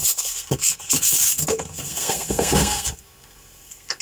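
Handling noise: knocks and rustling as a small plastic sewing machine is picked up and moved, stopping about three seconds in.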